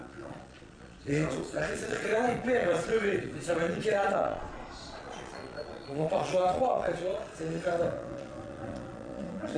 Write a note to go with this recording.
Living in a longhouse, my bother has funny neighbours. It's a motivated team of poker players. They play very often, sometimes win a lot but also sometimes loose very much ! On this quiet evening, they are discussing in their home.